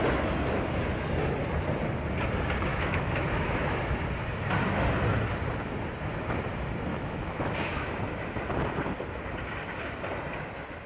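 Large cargo ship running aground at speed: a loud, continuous rough rumble of its hull grinding up the beach.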